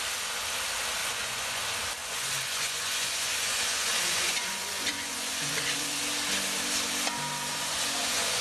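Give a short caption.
Garlic sizzling in hot oil in a steel wok, with a metal utensil clicking and scraping against the pan.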